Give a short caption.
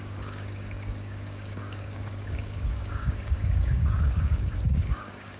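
Pond water trickling and bubbling where an aerator's air bubbles rise to the surface, over a steady low hum.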